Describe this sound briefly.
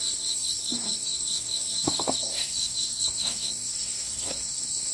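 An insect calling in a fast, evenly pulsed high trill.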